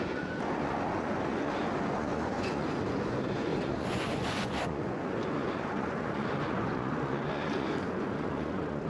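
Steady rushing noise of riding a bicycle: wind over the microphone with tyre and road noise underneath. A brief rattle of sharp clicks comes about four seconds in.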